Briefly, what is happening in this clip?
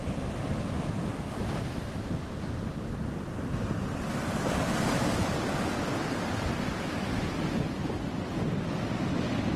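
Ocean surf breaking and washing up a sandy beach in a steady rush, with wind buffeting the microphone.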